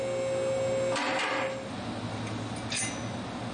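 Workshop tool and metal-handling noise: two short bursts of clattering, about a second and a half apart, and a single click near the end, over a steady hum.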